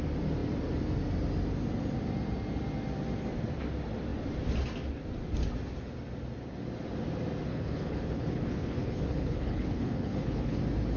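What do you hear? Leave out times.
MAN Lion's City Ü bus engine running with a steady low rumble.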